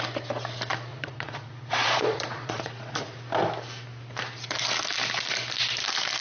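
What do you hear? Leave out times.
Plastic wrapping crinkling and tearing as a sealed trading-card box is unwrapped and handled, in irregular rustling bursts over a steady low hum.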